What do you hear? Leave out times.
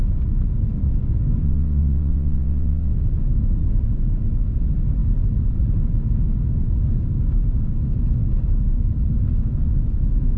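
Steady low rumble of engine and airflow noise inside an Airbus A380 cabin during takeoff, with a faint steady tone above it.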